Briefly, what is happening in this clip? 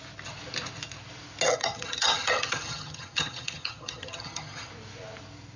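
Knife sawing through the crisp, oven-browned bacon wrap of a mozzarella bacon bomb, with the knife and fork scraping and clicking against a porcelain plate.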